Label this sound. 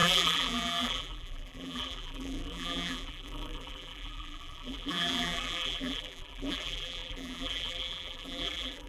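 dirt bike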